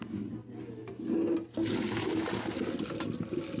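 Cooked spaghetti and its hot water poured from a pot into a colander in a stainless steel sink: a rush of splashing water begins about a second in and keeps up strongly, with a short break partway through.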